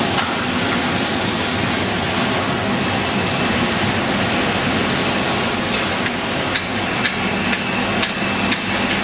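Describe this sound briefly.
Corn flakes production line machinery running.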